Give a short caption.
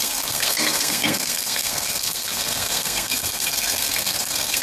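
Bone-in beef short ribs deep-frying in hot oil: a steady sizzle with many scattered pops and crackles.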